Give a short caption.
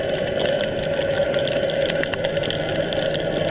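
Steady underwater hum and hiss picked up by a submerged camera.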